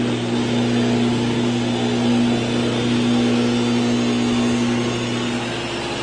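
Steady drone of a running electric motor, a constant hum with fixed tones; one of the hum tones stops about five and a half seconds in.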